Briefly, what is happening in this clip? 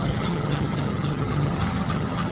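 Steady low drone of a ship's engines and machinery heard from the deck while the vessel is under way, a constant hum over a rushing noise.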